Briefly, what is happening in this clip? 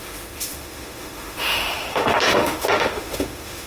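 Knocks and rubbing of the plastic CVT cover on a Can-Am Outlander 500 as it is seated against its gasket.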